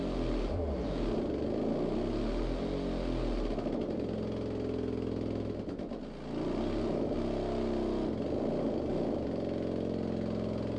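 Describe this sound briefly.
Sundown Audio X-12 v.2 12-inch subwoofer playing a bass frequency-sweep test track in free air, pushed hard to show its excursion. The low tones glide up and down and come out loud and heavily laden with overtones.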